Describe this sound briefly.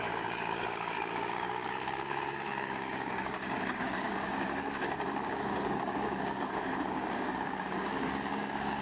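Massey Ferguson 185 tractor's four-cylinder diesel engine running steadily under load while driving a rotary tiller through a flooded paddy.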